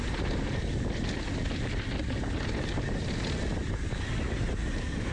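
Wind rushing over the microphone while riding a mountain bike downhill at speed, with tyre noise and light rattling from the bike under it.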